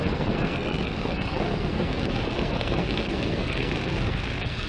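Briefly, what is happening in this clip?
Launch roar of a Falcon 9 first stage's nine Merlin engines during ascent.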